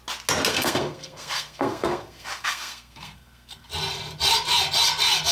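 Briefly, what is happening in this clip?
Hand hacksaw with a coarse 18-tooth blade cutting through thick metal bar stock held in a vise, in steady back-and-forth strokes.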